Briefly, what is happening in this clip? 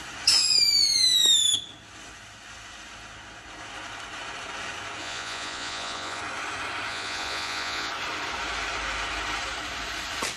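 Black Cat Starfish ground fountain firework spraying sparks with a steady hiss.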